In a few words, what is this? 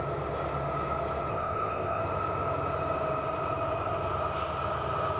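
freight train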